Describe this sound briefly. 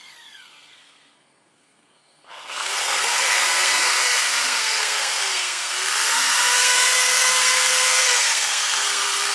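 A Black & Decker 13 mm hammer drill spinning a flap wheel sander against a rusty steel plate.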